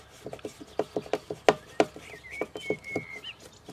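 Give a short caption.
Hand screwdriver backing screws out of a fibreglass boat deck: irregular scraping and small clicks as the blade turns and grinds in the screw head.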